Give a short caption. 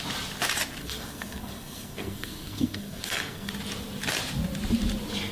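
Plastic 3x3 Rubik's cube being twisted by hand: a run of sharp, irregular clicks and rattles as its layers turn.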